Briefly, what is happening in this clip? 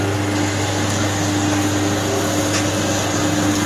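Steady hiss and hum of a steam-boiler khoa-making machine running, with a constant low hum and a steady mid-pitched tone under an even hiss.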